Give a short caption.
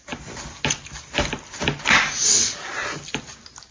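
Kitchen knife cutting through a pale, nearly white-fleshed watermelon on a wooden cutting board: a run of crisp crunches and knocks.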